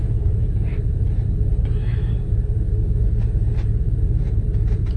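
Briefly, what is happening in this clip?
Steady low rumble heard inside a car cabin as a commuter train's trailing cab car passes the grade crossing and pulls away. A few sharp clicks come through.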